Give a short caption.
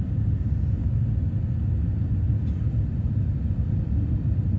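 Steady low rumble of jet airliner cabin noise, engines and rushing air, heard from inside the cabin on the approach to landing.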